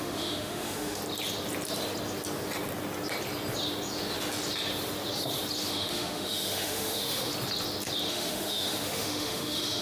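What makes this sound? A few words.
animal chirping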